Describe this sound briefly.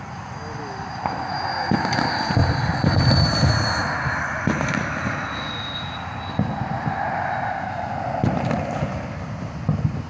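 Aerial firework shells bursting overhead: a dozen or so sharp bangs at irregular intervals, some coming close together.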